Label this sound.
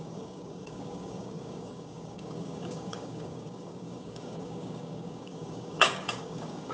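scissors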